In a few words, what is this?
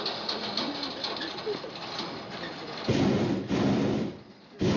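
propane burner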